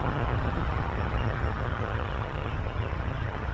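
Diesel-hauled heritage passenger train passing at a distance: a steady low rumble of locomotives and carriages on the rails.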